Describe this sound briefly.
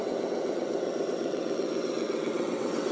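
Simulated diesel engine sound from a radio-controlled model truck's sound module, running steadily at one pitch.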